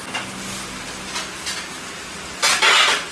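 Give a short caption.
Kitchen sounds.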